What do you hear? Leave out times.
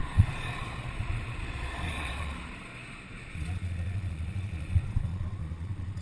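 Quad bike engine idling with a steady low rumble.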